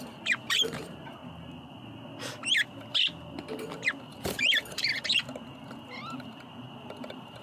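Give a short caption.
Pet budgerigars giving short, sharp chirps that sweep down in pitch, in small bursts of two or three with gaps between them. A faint steady high tone runs behind them.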